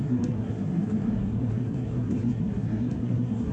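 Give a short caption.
Steady cabin noise of a Boeing 787-9 in flight: the rumble of its GEnx-1B turbofans and the airflow over the fuselage, with a constant low hum running through it.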